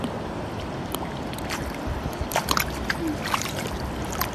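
Shallow creek water running over rock, with small splashes and drips as hands dabble in it.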